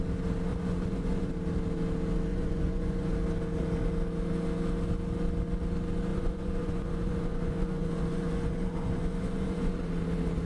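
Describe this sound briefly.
Yamaha R1 sportbike's inline-four engine running at steady cruising revs.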